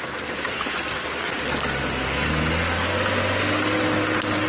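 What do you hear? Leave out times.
Open safari vehicle's engine running as it is driven fast off-road.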